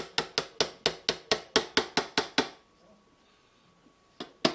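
Fast, even knocks, about five a second, from an upturned ketchup bottle being banged to get the last of the ketchup out into the pot. They stop for about a second and a half past the middle, then start again.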